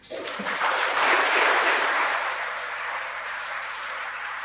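Audience applauding. It swells within the first second or so, then slowly dies away.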